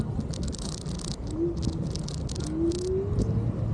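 Handling noise from a camera moving over paving: a steady low rumble with irregular rattling. Two short rising tones come through, one about one and a half seconds in and a longer one near three seconds.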